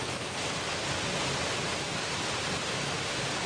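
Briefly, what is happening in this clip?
Steady rush of a rocky creek's cascades, water pouring and splashing over boulders, its level stepping slightly up and down a few times.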